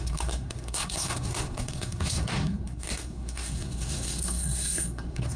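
A small plastic bag of diamond-painting drills crinkles as it is handled and snipped open with scissors, then the tiny resin drills are tipped into a small plastic container as a run of light clicks and rustles.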